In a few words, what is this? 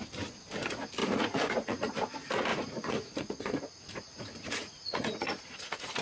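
handling noise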